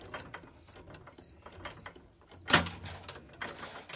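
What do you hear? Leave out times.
Associated hit-and-miss gas engine running.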